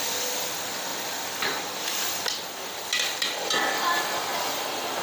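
A metal utensil knocking against a metal cooking pot: one clank, then a quick run of four, the last one ringing briefly, over a steady rushing background.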